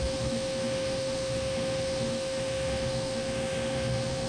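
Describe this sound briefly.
Ryobi 2000 PSI pressure washer spraying through a 25-degree fan tip onto a car wheel and tyre: a steady hiss of high-pressure water over the machine's constant motor and pump whine.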